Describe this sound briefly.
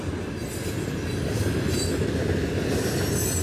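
Florida East Coast Railway freight cars rolling past close by: a steady rumble of steel wheels on the rails, with repeated clacks as the wheels cross the rail joints.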